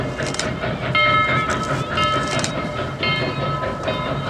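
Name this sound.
steam locomotive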